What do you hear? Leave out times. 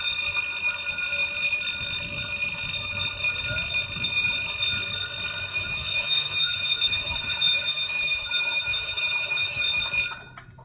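Old-style electric warning bell of a Belgian level crossing ringing as the crossing closes.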